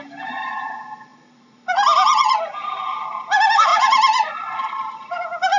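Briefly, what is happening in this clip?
Common loon calling.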